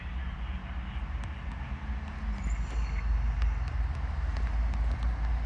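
A steady low rumble with a faint hum above it, and a few faint light ticks scattered through.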